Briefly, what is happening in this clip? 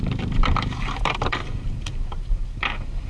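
Boat motor idling steadily, with several sharp knocks and clatter over it.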